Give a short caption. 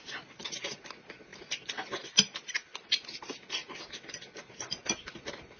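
Close-up mukbang eating sounds: a person chewing, with many small wet clicks and smacks of the mouth and utensils.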